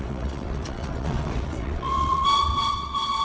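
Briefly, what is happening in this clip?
Vintage IRT subway train running through a station with the steady rumble of wheels on track.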